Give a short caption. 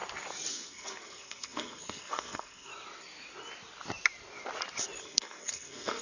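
Footsteps of people walking, many irregular short scuffs and steps, with voices talking in the background.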